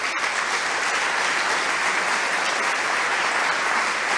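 Audience in a hall applauding steadily, a dense even clapping that starts at once and keeps up throughout.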